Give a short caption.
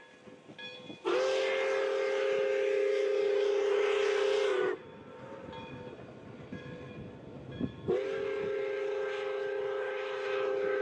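Pere Marquette 1225 steam locomotive whistle sounding a chord of several tones.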